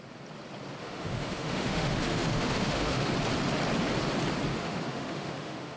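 A smooth rushing noise with no tone or rhythm, like a single swell of surf or wind, that rises slowly, peaks in the middle and fades away near the end.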